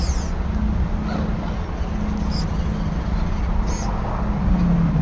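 RC crawler truck's electric motor and gear drivetrain whining as it creeps up a wooden ramp, the whine growing stronger near the end as it pulls onto the platform, with a few short high squeaks.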